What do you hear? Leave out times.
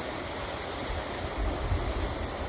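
Crickets or other night insects chirring steadily in one unbroken high tone.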